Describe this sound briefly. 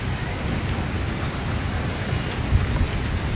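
Wind blowing across the microphone: a steady low rushing noise.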